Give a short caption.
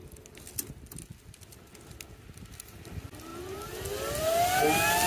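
Portable 4,500 psi high-pressure air compressor switched on.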